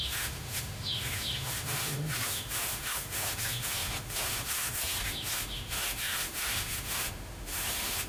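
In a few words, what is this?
wood scraping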